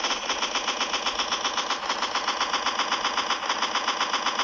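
Machine gun firing one long continuous burst at about nine shots a second, thin with little low end, cutting off abruptly just before the end.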